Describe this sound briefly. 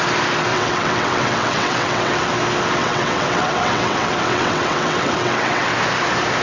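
Industrial machinery running.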